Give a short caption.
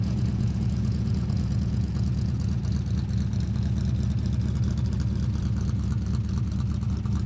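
Tunnel-rammed 383 Mopar V8 running.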